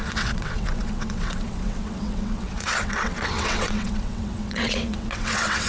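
Soft crinkling and rustling of a plastic pouch of collagen eye patches being handled as a patch is drawn out, in a few short bursts, the clearest about three and five seconds in, over a low steady hum.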